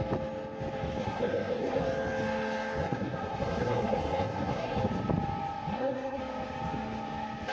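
An approaching locomotive's horn sounding long held notes, breaking off about four and a half seconds in and starting again a second later.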